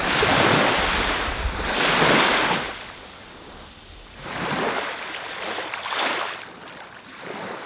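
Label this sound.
ocean waves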